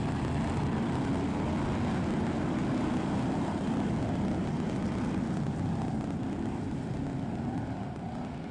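A pack of BriSCA F1 stock cars running their V8 engines at racing speed, a dense, loud blend of several engines that grows a little quieter near the end.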